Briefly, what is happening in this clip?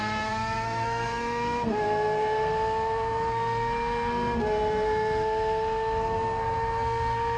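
A 2009 Kawasaki ZX-6R's inline-four engine running at high revs under racing load, heard from onboard with wind noise.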